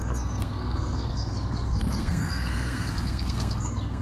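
Songbirds singing, with a fast trill of high notes in the middle, over a steady low rumble.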